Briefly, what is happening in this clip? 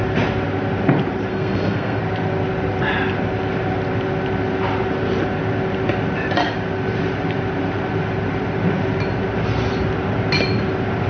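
Steady hum of a small dining room.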